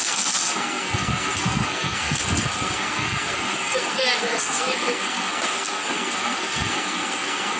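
Grocery packets and small cardboard boxes being handled and unpacked, giving irregular low bumps and rustles over a steady background hum.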